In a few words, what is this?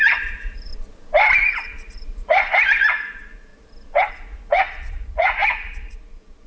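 animal call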